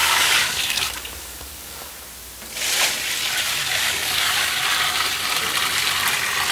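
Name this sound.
pouring water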